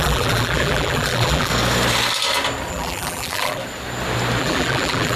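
Vintage Toastmaster 4425 box fan running, its electric motor giving a steady mains hum over the rush of air from the blades. About two seconds in, the hum and air noise fall away for a second or two with a couple of light clicks, then come back.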